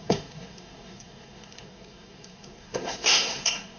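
Small kitchen knife cutting a potato into cubes, the blade clicking down onto a glass cutting board: one click about a third of a second in, then a quick run of four clicks near the end.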